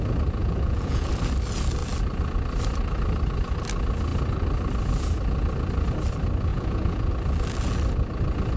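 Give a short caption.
A farm tractor's engine idling steadily, with a few short, scratchy rustles as net wrap is worked off a round hay bale.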